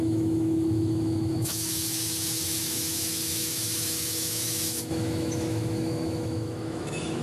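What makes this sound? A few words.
spray gun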